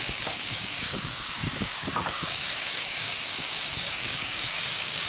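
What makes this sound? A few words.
power tools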